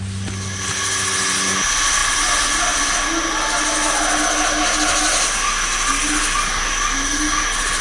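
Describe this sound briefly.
Eerie, unchanging drone: a steady low hum.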